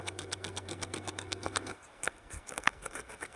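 Flint tool carving into ash wood: quick repeated scraping strokes, roughly seven a second, for about two seconds, then slower, scattered scrapes and clicks with one sharper knock about two and a half seconds in.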